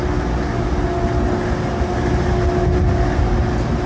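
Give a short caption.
Steady hum of a standing Amtrak train of Amfleet I passenger cars: a low drone with a few steady tones.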